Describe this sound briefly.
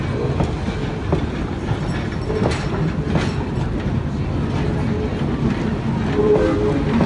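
Railroad passenger coaches rolling past: a steady low rumble with scattered clicks of the wheels over rail joints.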